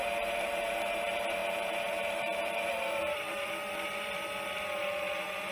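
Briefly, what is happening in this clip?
Motors and propellers of a Chimera 7 long-range FPV quadcopter running at steady cruise power.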